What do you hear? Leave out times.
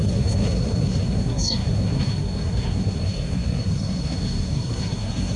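Outdoor ambience: a steady low hum.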